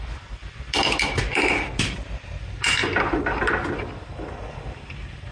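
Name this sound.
metal tools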